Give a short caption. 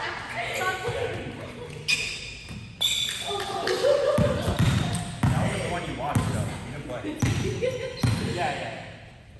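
Volleyball rally.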